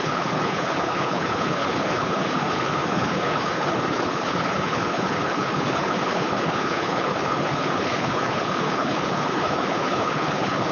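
Fast-flowing stream rushing over rocks, a steady loud rush of water that cuts off suddenly near the end.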